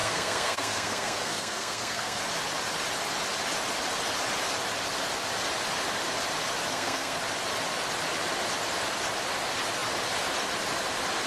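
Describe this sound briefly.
Heavy rain pouring steadily onto palm fronds and foliage, a dense, even hiss of falling water.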